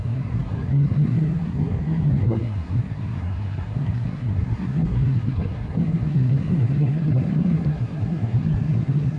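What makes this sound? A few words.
boat engine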